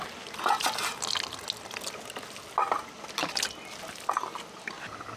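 Chopped pumpkin greens being washed by hand in water on a stainless steel plate: irregular wet splashes and drips, with a few sharp clinks against the steel.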